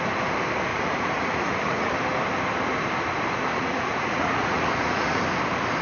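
Steady noise of bus traffic, with the diesel engines of intercity coaches running.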